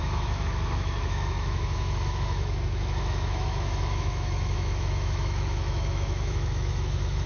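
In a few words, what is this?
truck engine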